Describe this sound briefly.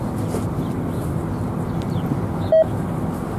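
Steady low rumble of a ballast cleaner train approaching in the distance, with faint bird chirps.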